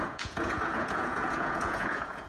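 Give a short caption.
Refrigerator door dispenser running as a dog presses its paddle with paw and muzzle.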